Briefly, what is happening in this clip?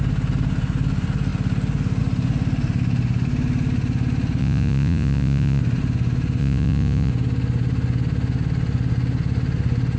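BMW R 1250 GS boxer-twin engine idling steadily through an Akrapovic slip-on silencer.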